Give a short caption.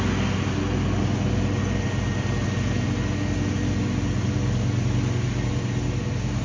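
Stand-on zero-turn lawn mower's engine running steadily while mowing.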